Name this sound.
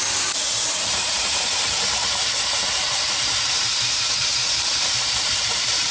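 vacuum cleaner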